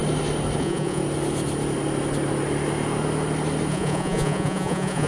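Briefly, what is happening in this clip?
Honda Dio scooter's engine running steadily while riding, with road and wind noise on the helmet-mounted microphone.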